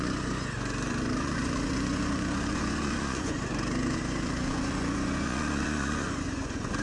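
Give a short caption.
Engine of an engine-swapped Poulan riding lawn mower running loud under load.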